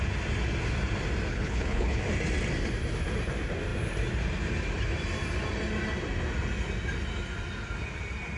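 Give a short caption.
Freight train's container cars rolling past with a steady low rumble, and high steel-wheel squeals rising over it.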